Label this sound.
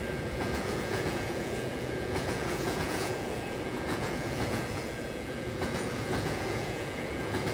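freight train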